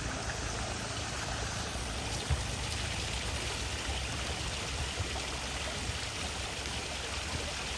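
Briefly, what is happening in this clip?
Steady hiss of running water, a small stream or trickle feeding the pond, with a few faint clicks over it.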